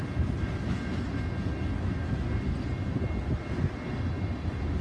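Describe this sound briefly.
Tank cars of a freight oil train rolling past at steady speed: a continuous rumble of steel wheels on rail, with faint steady high tones over it.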